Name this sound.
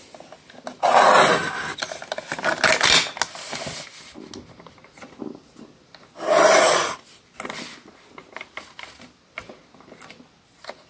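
pencil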